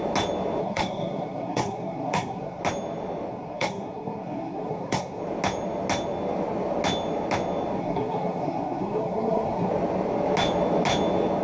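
Hand hammer striking a red-hot bar of 5160 spring steel on an anvil, drawing out the tapered blade of a cold chisel. About sixteen blows come in irregular groups, with a pause of about three seconds near two thirds of the way in. Several blows carry a brief ring.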